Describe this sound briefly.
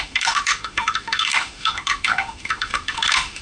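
Chimes tinkling.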